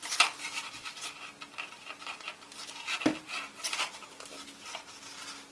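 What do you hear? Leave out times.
Cut cardstock pieces of a paper gift box being handled, folded and pressed while small tabs are glued down: light scattered rustling, scraping and tapping.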